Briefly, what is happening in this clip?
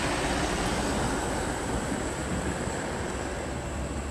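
Road traffic.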